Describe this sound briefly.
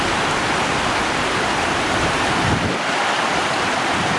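Mountain stream rushing over rocks.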